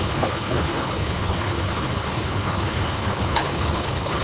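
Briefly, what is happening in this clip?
Olive oil heating in a frying pan, giving a faint, steady sizzle.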